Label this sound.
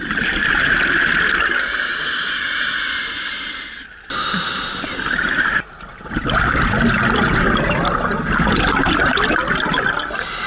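exhaled bubbles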